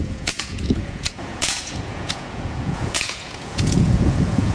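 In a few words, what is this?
air pistol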